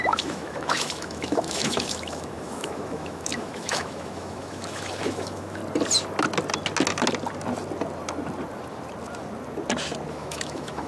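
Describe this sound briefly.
Scattered knocks and clicks of handling aboard a fishing kayak.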